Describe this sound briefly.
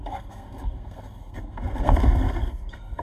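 Plastic stacking-planter tiers scraping and knocking against each other as they are pushed and fitted together.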